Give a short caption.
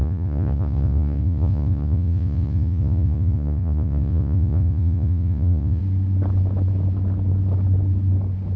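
Tour boat's engine running with a steady low drone, with wind buffeting the microphone and water rushing past the hull.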